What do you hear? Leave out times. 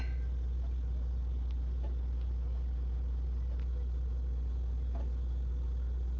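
Truck-mounted borewell drilling rig's engine running steadily with a deep, even drone, with a few faint metallic clinks from work at the drill pipe.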